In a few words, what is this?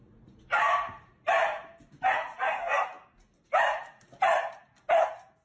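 dog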